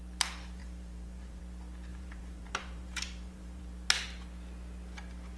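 Plastic snap clips of an Acer Predator Helios 300 laptop's bottom cover cracking loose as a plastic pry tool is worked along the seam: five or so sharp clicks, with a quick pair near three seconds in, the loudest about half a second and about four seconds in, over a steady low hum.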